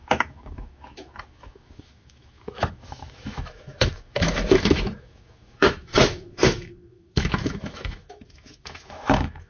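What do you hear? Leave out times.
Blue painter's tape peeled off a holster mold, and the vacuum-formed black plastic sheet handled and flexed.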